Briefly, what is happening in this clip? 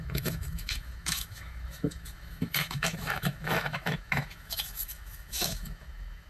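Scattered small clicks, taps and scrapes of a wooden spoon and stick working coloured sand on an adhesive sand-art sheet.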